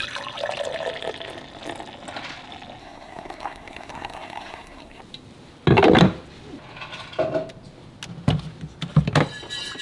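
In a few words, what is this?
pouring coffee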